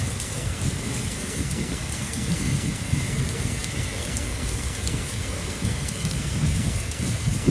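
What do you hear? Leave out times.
Lake water lapping against the pier posts and a moored boat's hull, under a low rumble of wind on the microphone that swells and dips unevenly.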